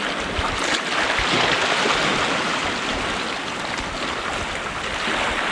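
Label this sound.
waves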